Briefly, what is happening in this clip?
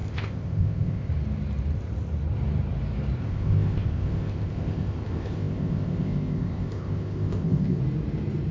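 Electric domestic water pump's motor running with a steady low hum.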